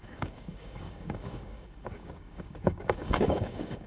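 Scattered clicks, taps and scraping as a mounting bracket is worked into the narrow gap between the van's plastic overhead console shelf and the headliner. The handling is busiest and loudest about three seconds in.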